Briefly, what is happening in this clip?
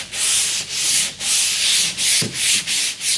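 Sandpaper rubbed by hand over painted GIB plasterboard in rapid back-and-forth strokes, a repeated scratchy hiss: the paint being lightly scuffed to key it for the stopping compound.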